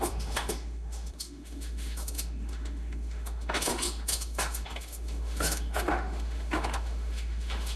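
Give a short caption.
Stainless steel forks and spoons clinking against each other and the drawer organizer as they are set in by hand.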